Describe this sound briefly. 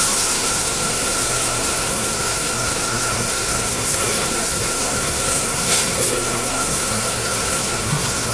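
Onion-tomato masala sizzling steadily in an aluminium pressure-cooker pot on a high gas flame.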